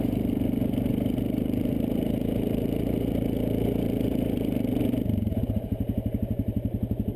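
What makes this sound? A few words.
ATV engine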